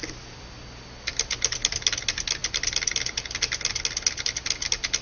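Fast typing on a computer keyboard, starting about a second in: a quick, steady run of key clicks as short numbers are entered and Enter is pressed over and over.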